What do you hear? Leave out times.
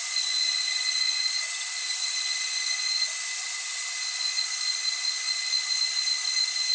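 Homemade CNC router drilling a wooden sacrificial plate while a vacuum nozzle draws off the chips, heard as a steady machine hiss.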